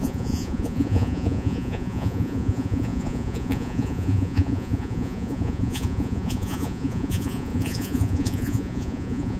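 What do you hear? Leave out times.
A person chewing a crisp hard taco shell with the mouth close to the microphone.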